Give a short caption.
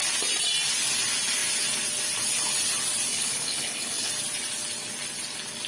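Peeled boiled eggs frying in hot oil with turmeric in a wok-style pan.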